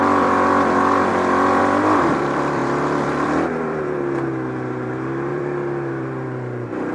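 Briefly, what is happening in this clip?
Kart cross buggy's Citroën 2CV 602 cc air-cooled flat-twin engine, heard on board, running hard under load.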